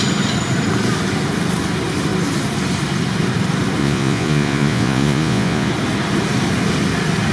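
Steady low rumbling background noise, even throughout, with no distinct calls or knocks standing out.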